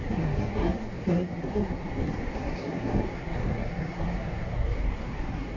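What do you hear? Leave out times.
Running sound inside a Meitetsu 1200 series train car as it accelerates toward 120 km/h: a continuous rumble with steady motor tones.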